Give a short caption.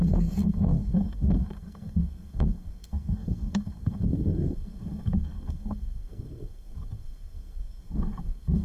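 Wind rumbling on the microphone.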